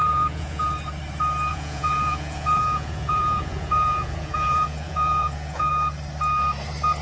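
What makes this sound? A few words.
reversing alarm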